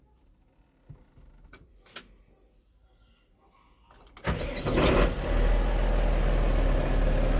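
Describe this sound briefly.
Scattered clicks and knocks in a tractor cab.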